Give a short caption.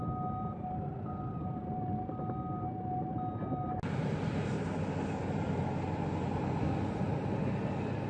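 Heavy diesel machinery running, a Cat 432F backhoe loader and a dump truck, with a reversing alarm beeping steadily.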